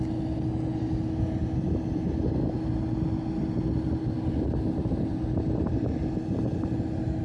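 A steady machine hum at an airport apron: a droning tone over a low rumble, with rougher, uneven buffeting and a few light clicks in the second half.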